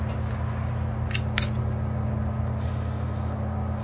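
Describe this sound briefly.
Heavy construction machinery running steadily.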